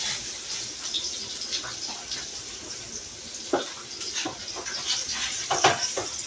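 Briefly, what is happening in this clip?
Hamburger patties sizzling in a frying pan.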